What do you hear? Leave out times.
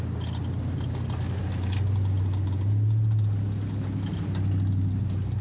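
Vehicle engine running at low speed, heard from inside the cab as a steady low hum.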